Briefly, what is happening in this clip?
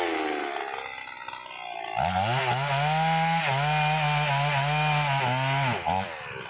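New West 628 two-stroke chainsaw running at full throttle while cutting through a sengon log.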